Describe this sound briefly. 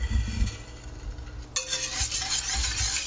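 Wire whisk stirring and scraping around a stainless steel pot of melting butter, milk and sugar. It goes in long runs broken by a few short pauses.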